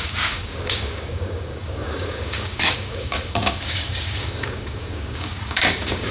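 A locked sliding glass door being tugged by hand, its frame rattling with a few sharp clicks and knocks, the strongest about three seconds in and again near the end: the lock is holding it shut.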